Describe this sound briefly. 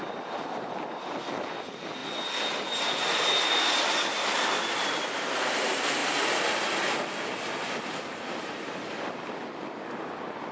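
Boeing 727-200 freighter on landing approach, its three Pratt & Whitney JT8D turbofans passing low overhead. A thin high whine drops slightly in pitch as it comes over.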